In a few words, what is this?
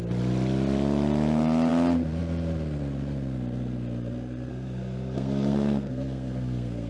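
motorcycle engine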